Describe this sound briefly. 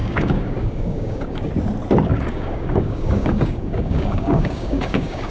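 Wind buffeting the microphone over water lapping against a small fishing boat, with scattered light knocks and clicks.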